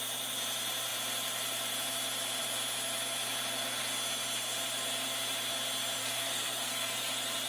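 A knockoff rotary tool's abrasive cutoff wheel, used as a tool post grinder, grinding steadily through a hardened steel dowel turning in a lathe collet chuck. It makes an even grinding hiss with a steady high whine.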